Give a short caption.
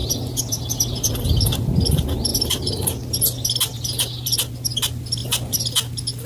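Squirrels feeding.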